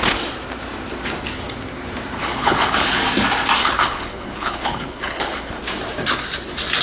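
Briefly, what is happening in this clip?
Metal ice-cream scoop clinking and scraping against a stainless steel mixing bowl and a metal muffin tin as thick muffin batter is scooped into paper cups. Irregular sharp clinks and knocks.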